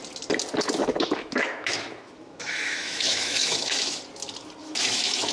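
Water running from a tap into a sink and splashing over hands being washed, breaking off briefly twice.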